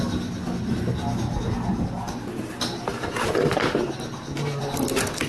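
Hard plastic clicks and scrapes from a suction-cup car phone mount being handled and its pivoting arm adjusted. A few separate clicks, the loudest pair about three and a half seconds in and more near the end.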